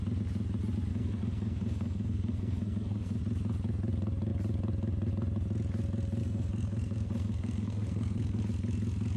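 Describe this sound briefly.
Motorcycle engine running steadily at an even speed through a newly fitted exhaust, run to test the exhaust for leaks; it holds without leaking.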